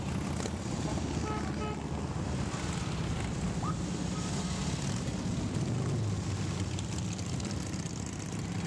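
Many large touring and cruiser motorcycles riding past at parade pace, their engines together making a loud, steady, low-pitched sound.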